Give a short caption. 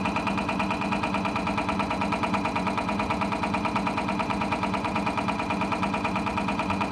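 Hartridge cam box test bench running a Cummins ISX injector through its automated tests: a steady machine drone with rapid, even ticking as the cam drives the injector through its injection strokes.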